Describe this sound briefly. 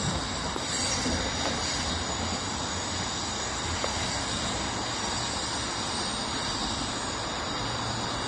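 Two coupled Class 323 electric multiple units pulling away and running off on a curving track: wheel and rail noise with thin high squeals from the wheels on the curve.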